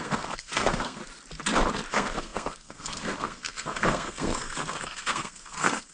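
Footsteps in snow: a mountaineer's boots crunching down a tracked snow ridge, about two steps a second, somewhat irregular.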